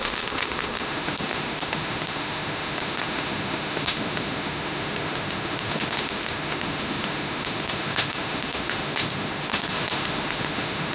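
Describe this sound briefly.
Wood campfire crackling.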